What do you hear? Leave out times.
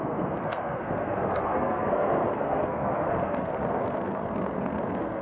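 Airbus A400M's four Europrop TP400-D6 turboprop engines and propellers running with a loud, steady noise as the aircraft rolls along the runway.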